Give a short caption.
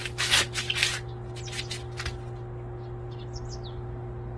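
Small birds chirping in short, high, scattered calls, over a steady low hum.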